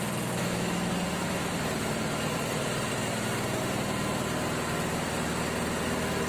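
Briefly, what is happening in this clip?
Steady loud din of a ship's engine room with its machinery running: an even roar spread from low to high pitches, with a steady low hum beneath it.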